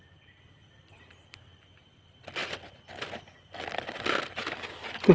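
Rustling handling noise in uneven bursts through the second half, as the angler moves with the rod close to the phone, with one short falling sound near the end.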